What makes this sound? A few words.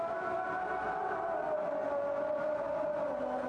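chanting voice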